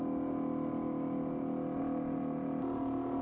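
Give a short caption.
Small outboard motor on an aluminium drift boat running at a steady speed while the boat travels on the river.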